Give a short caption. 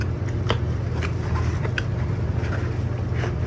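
Cardboard box being opened and handled.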